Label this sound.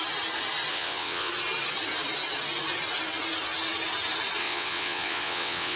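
drain cleaning machine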